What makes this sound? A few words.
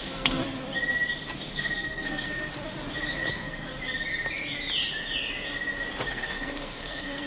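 insects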